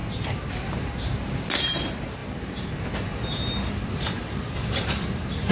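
A sharp metallic clink about one and a half seconds in, then a few light clicks, as a bare aluminium mountain-bike frame and its fittings are handled.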